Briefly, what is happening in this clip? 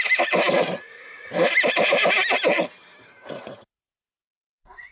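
A horse whinnying several times: long, loud neighs that rise and fall in pitch.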